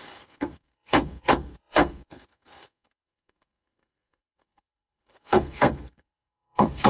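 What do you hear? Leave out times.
A chisel being struck to chop a lap-joint recess in a wooden rail.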